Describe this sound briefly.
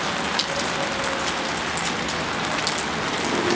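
Steady rain falling.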